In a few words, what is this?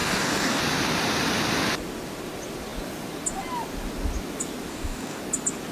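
waterfall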